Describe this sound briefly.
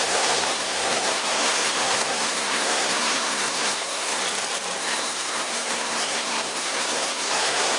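Several tinplate toy electric trains running together on metal tubular track: a steady rattling rush of wheels and electric motors, with faint clicks over the rail joints.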